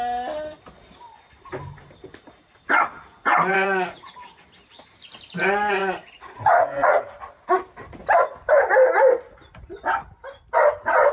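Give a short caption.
A flock of sheep bleating again and again, with long wavering calls.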